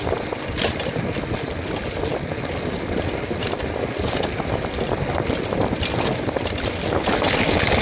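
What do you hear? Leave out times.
Wind rushing over the microphone and road noise from riding a two-wheeler along a rural road, with a few light knocks.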